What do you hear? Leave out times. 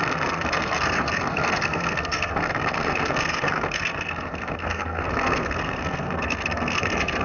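Blokart land yacht rolling fast over asphalt: a steady rumble of the small tyres on the rough surface mixed with wind buffeting the low-mounted camera microphone, dipping briefly a few times.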